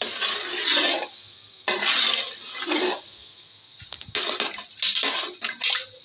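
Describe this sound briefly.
Metal spatula stirring and scraping boiled khesari dal (grass-pea lentils) in an aluminium pot.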